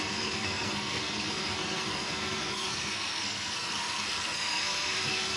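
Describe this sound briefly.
Sawmill machinery running.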